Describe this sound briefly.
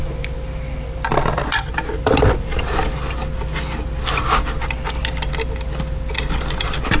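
Small metal mounting hardware (bolt, washers, nut) clinking and clicking as it is handled and fitted to an LED work light's mounting bracket, with knocks and rubbing from handling the light. The clicks come irregularly, over a steady faint hum.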